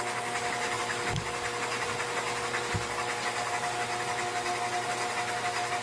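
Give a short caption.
Rebuilt Audi S4 V6, bored and stroked to nearly 3 litres, being turned over steadily on an engine Simtester run-in machine for break-in. It makes a steady machine whine with several held tones and a fast, even valvetrain clatter.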